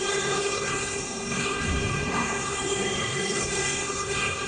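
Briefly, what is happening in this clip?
Spindle of a JCID EM02 CNC chip-grinding machine running with a steady whine during a fine grinding pass on a chip.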